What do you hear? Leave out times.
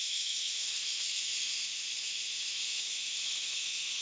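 Loud, steady, high-pitched buzzing chorus of cicadas, with a few faint snaps and rustles of undergrowth.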